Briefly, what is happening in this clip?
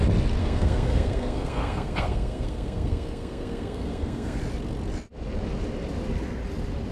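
Steady wind rush on a chest-mounted action camera's microphone, with bicycle tyres rolling on asphalt while riding along.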